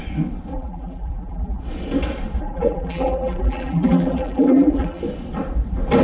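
Scattered knocks and clatters of tools and metal parts being handled and set down, with the loudest knocks a little before the end and just before it.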